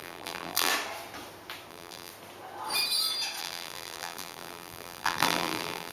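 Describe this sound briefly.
Kitchen oven being opened and a roasting dish of pork drawn out on the wire oven rack.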